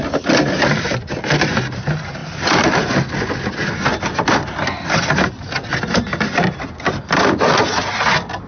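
Plastic trim panel being handled and shifted against the truck's door jamb: irregular clattering knocks and rubbing, with a few louder knocks spread through.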